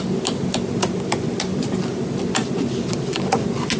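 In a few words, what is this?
slime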